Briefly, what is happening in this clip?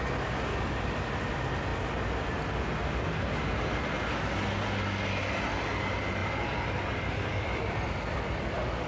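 Steady street traffic noise.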